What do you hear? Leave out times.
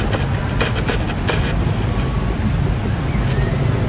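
Steady forest background with scattered sharp crackles and rustles from branches and leaves as macaques climb through a tree, and a few faint short chirping calls.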